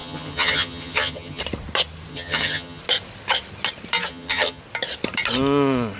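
Fried rice frying in a hot Dutch pot while a spoon stirs it: a steady sizzle with frequent sharp scrapes and clicks of the spoon against the pot.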